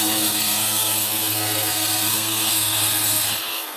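Electric angle grinder cutting into a cardboard box: the motor whines steadily and the disc hisses loudly against the cardboard. About three and a half seconds in, the grinder is switched off and its whine falls in pitch as the disc spins down.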